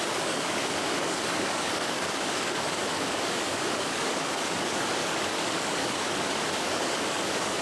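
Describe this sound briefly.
Small waterfall on a mountain stream pouring into its plunge pool: a steady, unbroken rush of falling and splashing water.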